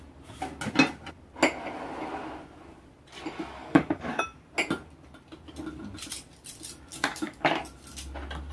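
Dishes and cutlery clinking and knocking on a table as bowls, a lidded pot and chopsticks are set down and handled, in a scattered series of separate clinks.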